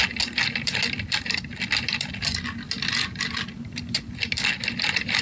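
Hand-spun Lego fan gadget: its plastic gears and pieces clicking and rattling in quick, irregular clicks as the blade turns.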